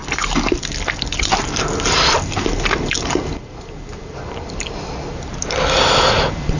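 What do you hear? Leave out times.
Close-miked eating of thick, saucy stir-fried instant noodles: wet slurps as strands are sucked in.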